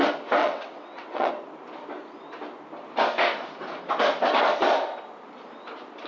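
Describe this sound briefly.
Irregular knocks and clatters of load-securing gear, ratchet straps, buckles and fittings, being handled and dropped on the floor of a van's cargo box, over a steady low hum.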